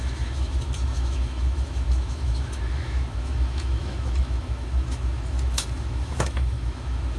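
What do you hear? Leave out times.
Steady low background rumble.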